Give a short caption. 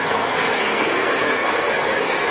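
Passenger train coaches rolling past: a steady, loud rumble and rush of steel wheels on the rails, with faint steady tones over it.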